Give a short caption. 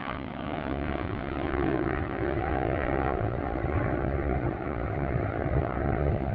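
Small airplane engine droning steadily as the aircraft flies overhead.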